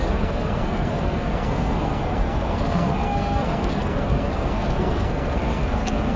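Steady low rumbling room noise with no speech, and a few faint clicks near the end.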